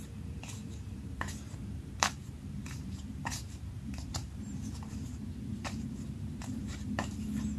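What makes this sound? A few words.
trading cards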